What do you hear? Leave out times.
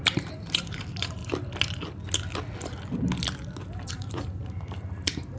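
Close-miked mouth sounds of a person biting and chewing chicken curry with rice.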